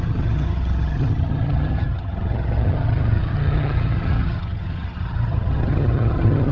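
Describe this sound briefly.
Motorcycle engine running at a steady pace while riding, with a low even hum and a rush of wind and road noise over it.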